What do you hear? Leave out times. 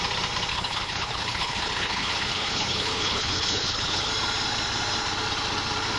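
1957 Mercedes-Benz 300SL's direct-injected, dry-sump straight-six running without load on an engine test stand during its first bench test after rebuild. It idles steadily.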